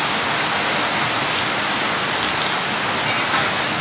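Water running steadily and splashing onto a wet work surface, as from a tap during the cleaning of lobsters.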